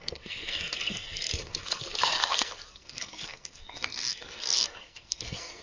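Water splashing and dripping as a small hooked fish is brought in at the surface, with irregular clicks and knocks of handling.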